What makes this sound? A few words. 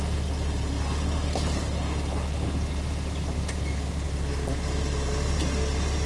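SUV engine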